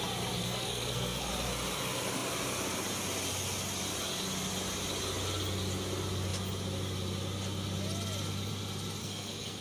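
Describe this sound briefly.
Diesel engines of heavily loaded trucks, led by a Mitsubishi Fuso, running hard as they climb a grade and pass close by, with steady traffic noise.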